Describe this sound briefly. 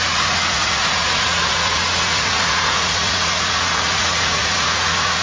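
Pickup truck engine running steadily while a bare steel wheel rim, its tire burned away, grinds against the pavement and throws sparks, a continuous scraping hiss over the engine.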